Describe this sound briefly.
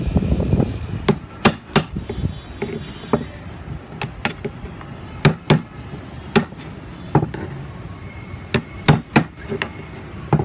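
A hammer strikes a metal chisel to knock out the bamboo wall between a row of drilled holes.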